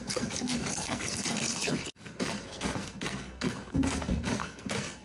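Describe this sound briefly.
Wooden spoon beating a thick butter, sugar and egg batter by hand in a large bowl.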